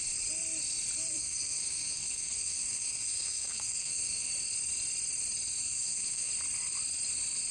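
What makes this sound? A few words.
frogs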